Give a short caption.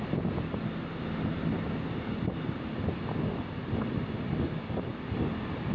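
Wind buffeting the microphone over the steady rumble of an open rail work vehicle travelling along the track.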